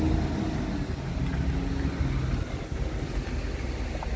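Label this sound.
truck engine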